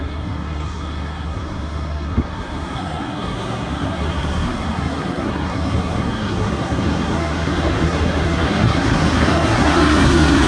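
Tractor pulling a large silage trailer, approaching with its engine growing steadily louder, then passing close by near the end in a swell of engine and tyre noise.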